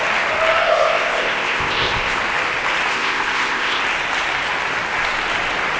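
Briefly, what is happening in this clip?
Concert audience applauding steadily.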